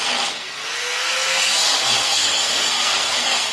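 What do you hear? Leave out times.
Angle grinder grinding through old weld seams on a steel trailer frame.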